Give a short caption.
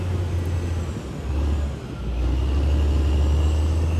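CAT D6R XL bulldozer's diesel engine running steadily under load.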